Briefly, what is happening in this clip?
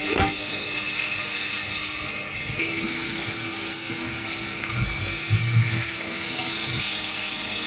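Electric hand mixer running, its twin steel beaters whipping liquid cream in a glass dish toward soft peaks.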